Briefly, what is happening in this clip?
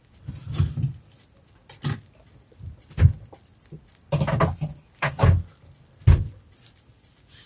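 Irregular knocks, thumps and short rustles.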